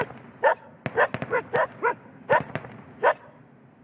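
A dog barking repeatedly: about ten short, sharp barks at uneven intervals, some in quick pairs.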